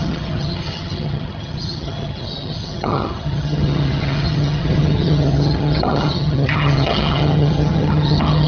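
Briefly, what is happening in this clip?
A few sharp knocks of a tennis ball and bat in a backyard cricket game on stone paving.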